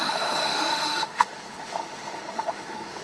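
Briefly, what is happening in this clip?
Camera lens zoom motor whining.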